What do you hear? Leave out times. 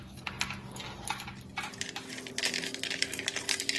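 Light, irregular clicks and ticks of a flat steel rewind spring and a plastic recoil-starter pulley being handled as the spring is worked into the pulley of a lawnmower pull-cord assembly.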